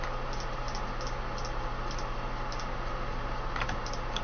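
Irregular clicking of a computer keyboard and mouse, over a low steady hum.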